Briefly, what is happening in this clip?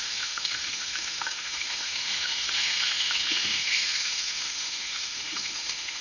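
Breaded chicken breast pieces sizzling steadily as they fry in plenty of hot oil in a frying pan, being turned over with metal tongs.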